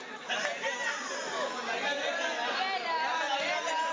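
Many people talking at once in a large room, a lively crowd chatter of overlapping voices.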